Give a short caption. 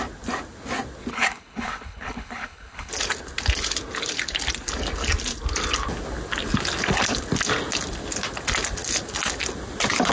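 Hands kneading and squeezing thick wet mud.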